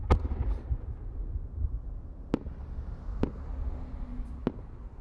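Fireworks display: four sharp bangs of aerial firework shells, spaced about one to two seconds apart, over a low steady rumble.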